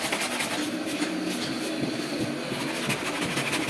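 Several cloths being rubbed by hand over a car's painted bonnet to polish in compound, a busy, uneven scrubbing made of many quick strokes.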